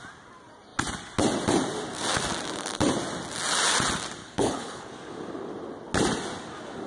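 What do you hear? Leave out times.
Aerial fireworks bursting overhead: a string of about ten sharp bangs, unevenly spaced.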